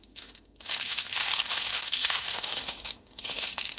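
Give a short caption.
Crinkling of plastic packaging being handled close by, in irregular crackly bursts with short pauses, as new capacitors are taken out.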